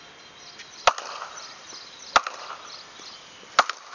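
Cricket bat striking balls: three sharp cracks about 1.3 seconds apart, one pull shot after another as balls are fed in quick succession.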